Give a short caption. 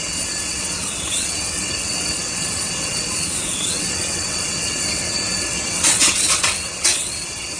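Toy coaxial RC helicopter's small electric motors whining high and steady.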